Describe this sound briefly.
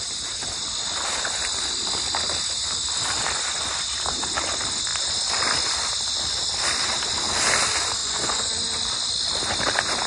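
Steady high-pitched chorus of crickets and other meadow insects.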